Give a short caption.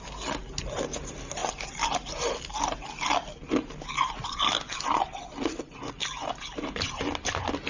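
Hard frozen ice being bitten off and chewed close to the mouth.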